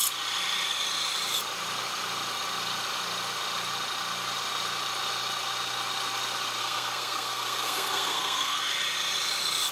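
Benchtop belt sander running steadily, with a steel knife blank held in pliers against the abrasive belt: the motor hum under the hiss of steel being ground, the grinding sound shifting as the blade is worked on the belt.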